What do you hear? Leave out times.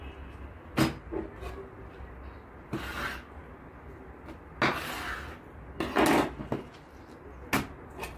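A kitchen knife knocking and scraping on a wooden cutting board as blanched cabbage leaves are cut, with a handful of sharp knocks spread through and short wet rustles of the soft leaves between them.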